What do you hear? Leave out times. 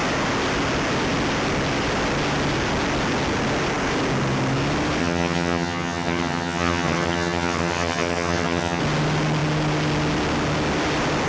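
A model Super Cub airplane's motor and propeller hum at a steady pitch that steps up and down several times with the throttle, under a constant hiss of wind over the onboard camera microphone.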